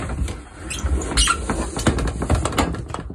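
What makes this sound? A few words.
handling noise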